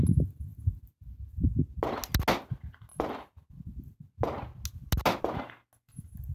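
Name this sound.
pistol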